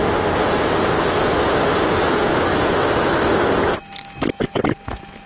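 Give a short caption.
Weiler Matador SV lathe turning a taper with the compound slide, sped up so that it becomes an even rushing hiss.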